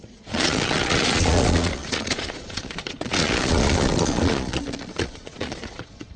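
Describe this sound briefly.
Plastic bin bags rustling and crinkling as gloved hands rummage through them in a wheelie bin, with an occasional knock of items shifting inside.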